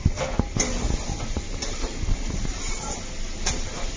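Fried fish pieces and spices sizzling in oil in a pan, with a steel spoon scraping and clinking against the pan a few times as they are stirred.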